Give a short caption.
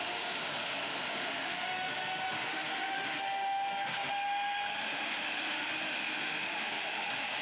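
Sugar mill cane-crushing machinery running steadily as cut sugarcane is fed in on the cane carrier: a loud, even mechanical din.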